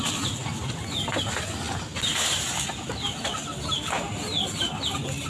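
Birds calling outdoors: short, high, falling chirps in quick runs of two or three. A few sharp clicks and a brief burst of noise come near the middle.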